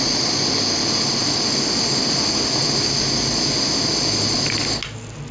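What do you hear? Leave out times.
Cook's blowtorch flame hissing steadily as it caramelizes a sugar cube.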